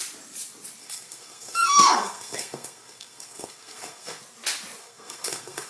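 A four-week-old Doberman pinscher puppy gives one loud whimper about one and a half seconds in, falling steeply in pitch, over light clicking.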